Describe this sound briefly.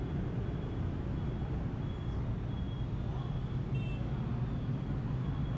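Busy street traffic, mostly motorbike and scooter engines with cars, a steady din.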